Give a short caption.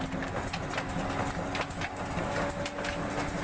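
Old Ruston Hornsby horizontal diesel engine running steadily under load, belt-driving a chakki flour mill, with a rapid mechanical clatter throughout.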